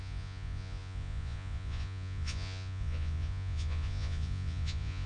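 An engine idling, a steady low rumble that does not change. A few light clicks come over it from hands working plastic wiring connectors.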